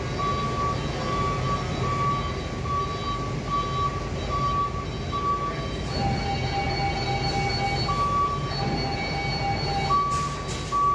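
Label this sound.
ship horn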